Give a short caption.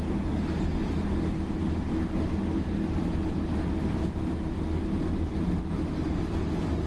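JR Central 313 series electric train running at a steady speed, a continuous rumble of wheels on rail with a steady motor hum, heard from inside the car.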